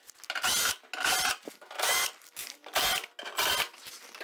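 Cordless power driver run in about six short bursts, each a brief whine, backing sheet-metal screws out of a pellet grill's lower apron.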